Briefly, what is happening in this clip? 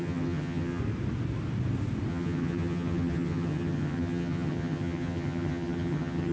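Steady low rumble of road traffic and idling vehicle engines.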